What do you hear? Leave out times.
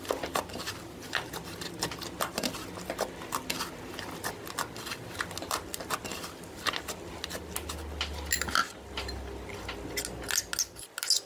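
Thick gold metallic slime being kneaded, squeezed and stretched by hand, making irregular sticky clicks and pops.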